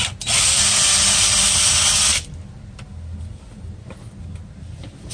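Cordless power drill: a brief blip of the motor, then a steady run of about two seconds that cuts off abruptly.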